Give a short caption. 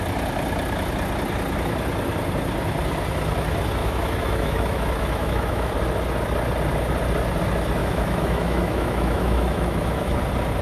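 Scania R tractor unit's diesel engine idling steadily.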